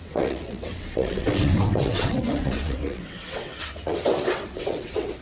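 Room noise with indistinct voices, shuffling movement and a few soft knocks.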